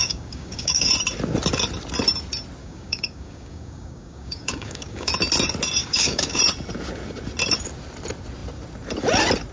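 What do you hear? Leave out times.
Camping gear being handled in a canvas duffel bag: fabric rustling and scraping.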